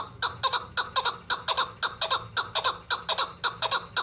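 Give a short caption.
Female chukar partridge (chakor) calling.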